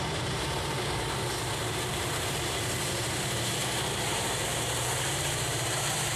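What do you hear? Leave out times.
Freight train cars rolling past with a continuous rumble and clickety-clack of wheels over rail joints.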